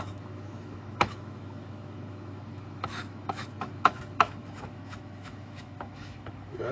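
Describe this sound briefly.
Chef's knife chopping garlic on a wooden cutting board.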